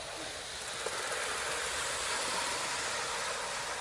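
Gauge 1 live steam model locomotive and its coaches running past close by: a steady hiss of steam and wheels on rail that swells to its loudest about midway, then eases as the train moves on.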